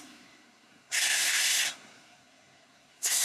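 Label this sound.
airbrush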